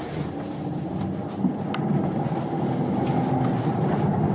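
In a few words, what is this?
car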